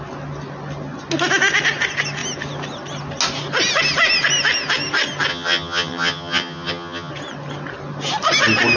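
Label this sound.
laughter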